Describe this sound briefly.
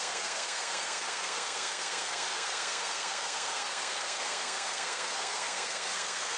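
Combine harvester (ANR460) running steadily under load as it cuts and feeds flattened, lodged rice. The engine and the cutting and threshing machinery make a loud, even din with a steady low hum underneath.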